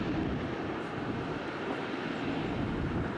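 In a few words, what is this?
jet airliner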